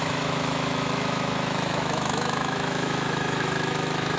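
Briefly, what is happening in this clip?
Ride-on mower's engine running steadily at an even pitch while it cuts through tall dry grass.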